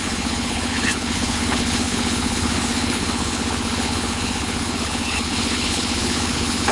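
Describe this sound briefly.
Large sawmill band saw running steadily, ripping teak boards that are pushed through the blade by hand.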